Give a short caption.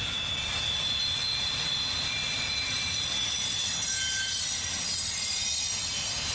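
Double-stack intermodal well cars rolling past over a steady rumble, their wheels squealing in thin, high, drawn-out tones that slide a little in pitch, the flange squeal of wheels taking a curve.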